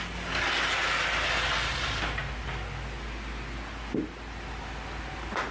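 A door being opened by hand: a rush of scraping, rattling noise in the first two seconds, then two sharp knocks later on.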